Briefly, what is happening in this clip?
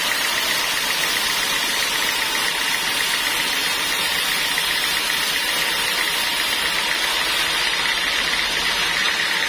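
Homemade band sawmill running, its blade sawing a large trembesi (rain tree) log: a steady machine drone with a high tone over a hiss.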